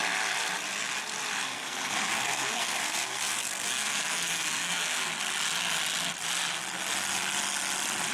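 Several demolition derby cars' engines running and revving together, rising and falling in pitch, with a few short knocks as the cars hit one another.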